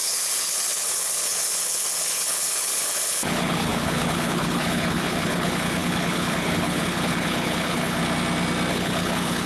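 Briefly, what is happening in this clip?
Wood-Mizer LT35 portable bandsaw mill running and sawing a large white oak log, in cut-together stretches: a steady mechanical sound.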